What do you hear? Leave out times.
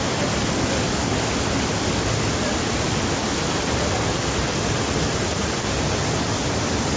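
Loud, steady rush of a waterfall.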